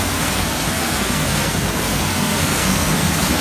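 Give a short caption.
Hurricane-force wind and driving rain: a loud, steady rush of noise that swells and eases with the gusts.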